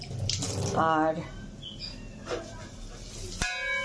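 Metal cookware struck once near the end, a sharp clink followed by a ringing tone that hangs on, over quiet kitchen background.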